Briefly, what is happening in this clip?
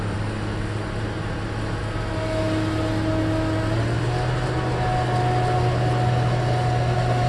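Pickup truck engine running steadily as the truck drives slowly along a gravel lane, heard from a camera mounted on its hood.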